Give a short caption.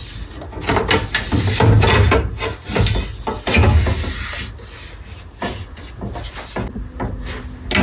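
Oven door's inner glass panel being handled and lifted out of its frame: scattered clicks, knocks and rubbing of glass on metal.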